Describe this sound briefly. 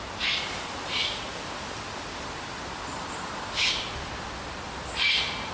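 Eurasian eagle owl giving about six short rasping calls at irregular intervals.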